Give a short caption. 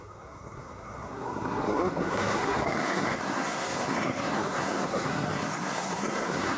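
Irish Rail 22000 class diesel multiple unit passing close by.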